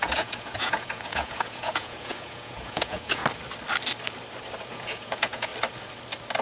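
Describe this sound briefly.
Scattered light clicks, taps and knocks of parts being handled and seated inside a Sun Ultra 5's metal computer case as a mainboard, its cables and the CPU module are fitted.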